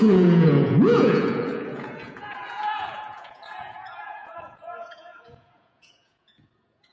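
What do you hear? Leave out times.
Gym noise during a basketball game: short high sneaker squeaks and a ball bouncing on the hardwood under scattered voices.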